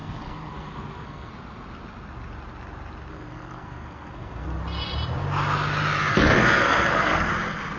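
A car coming on fast over a wet road, its noise swelling from about four and a half seconds in, then one loud crash of a collision. The noise dies away over the next two seconds, over a steady low hum.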